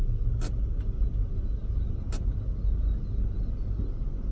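A van's engine running with a steady low rumble, heard from inside the cabin, as the van pulls slowly forward. Two sharp clicks sound, one under a second in and another about two seconds later.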